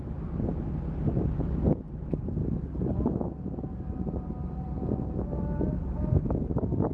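Wind buffeting the microphone over a continuous low rumble. Faint steady tones come in about two and a half seconds in and stop near the end.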